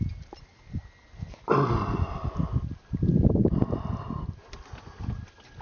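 A man's heavy, excited breathing: two long, loud, voiced exhales, each about a second long, in the middle of the stretch, with fainter breaths around them.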